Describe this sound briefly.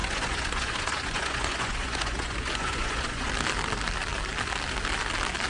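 Steady rain falling.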